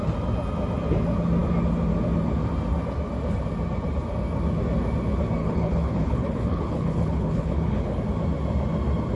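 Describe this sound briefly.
Singapore MRT C151 metro train running along the track: a steady, loud rumble of wheels and running gear, with a faint whine that slowly falls in pitch.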